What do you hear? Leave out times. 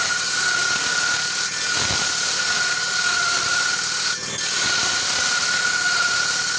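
Table saw's circular blade running free.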